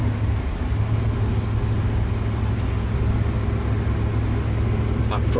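A car's engine and road noise heard from inside the cabin while driving: a steady low drone with one even engine note.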